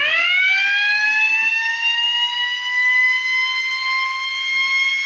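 Small electric motor siren switched on: its rotor spins up so the wail sweeps quickly upward just after it starts, then creeps higher and settles into a steady high wail.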